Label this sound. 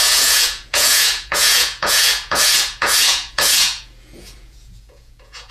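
file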